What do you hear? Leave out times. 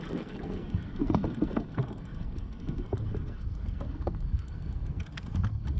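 Waves lapping against the hull of a drifting jet ski, with wind rumbling on the microphone and scattered clicks and knocks from fishing gear being handled.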